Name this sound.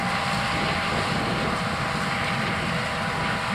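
combine harvester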